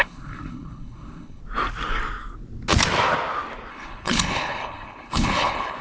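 Three shotgun shots, the first about three seconds in, then about a second and a half and a second apart, each trailing off briefly.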